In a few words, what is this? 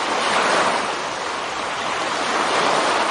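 ocean waves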